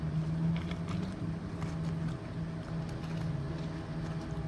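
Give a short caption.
Speedboat engine running at speed, a steady low hum.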